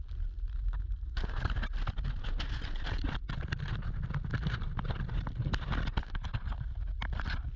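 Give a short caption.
Loud, steady rumble of wind buffeting an action camera's microphone while a snowboard rides through powder, with the rough scraping and hiss of the board and spraying snow.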